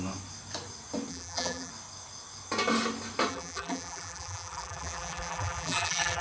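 Metal spatula tapping and scraping in a metal wok of glass noodles, an aluminium lid set down over the wok, then a loud double metallic clatter about six seconds in as the spatula is put down. A steady high insect trill continues in the background.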